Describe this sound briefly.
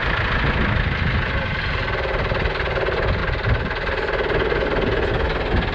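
An engine running steadily.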